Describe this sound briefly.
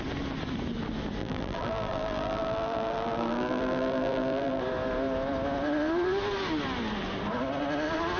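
F1000 single-seater race car's Suzuki motorcycle-derived engine at racing speed from the cockpit. The revs drop under braking and downshifts, wind up again through the gears and waver through a run of corners.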